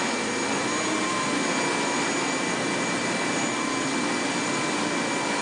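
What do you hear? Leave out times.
Airport cargo loader running steadily under a high, even whine.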